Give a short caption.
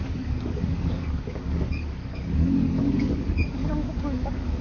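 Off-road jeep engine running at low revs on a bumpy dirt track, with scattered knocks and rattles from the jolting.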